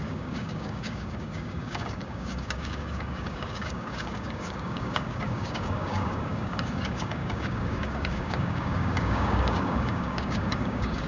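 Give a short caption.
Scattered light metallic clicks and ticks as a motorcycle's exhaust mounting bolt and its hardware are turned and handled by fingers.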